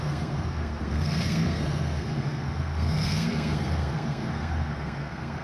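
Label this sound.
car engine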